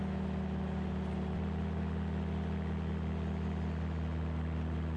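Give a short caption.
Engine of a Lenzi slope mower running steadily under load as its front-mounted mower cuts standing grass.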